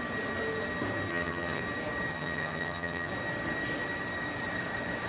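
Haas SL10 CNC lathe taking a dynamic roughing cut in aluminium with a round button insert, coolant spraying, and the cut giving off a steady high-pitched squeal that breaks off about four and a half seconds in. The squeal comes from a feed rate set too slow; it should have been 0.02 IPR.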